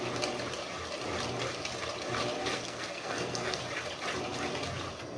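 A wooden spoon stirring melted soap base thick with coffee grounds and chocolate powder in a pot: a steady liquid slosh with many small clicks against the pot.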